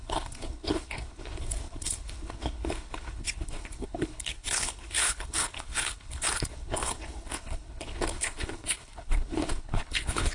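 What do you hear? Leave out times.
Close-miked eating sounds: a person chewing and crunching grilled fish and rice eaten by hand, with many sharp, irregular crunches.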